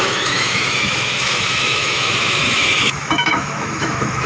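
A steady rushing hiss that stops abruptly about two and a half seconds in. It is followed by a few light metallic clinks as the excavator's hydraulic control valve block is levered and shifted in its lifting sling.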